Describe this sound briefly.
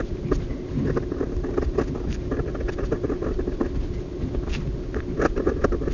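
A fountain pen's broad Bock steel nib writing on notepad paper: faint, soft scratching of the pen strokes, with a few light ticks as the nib lifts and lands between words. The nib is smooth with a good amount of feedback.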